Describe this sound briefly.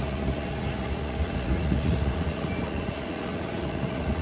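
Ball shaper machine's spindle motor running, a steady hum with a faint steady whine over a low, uneven rumble.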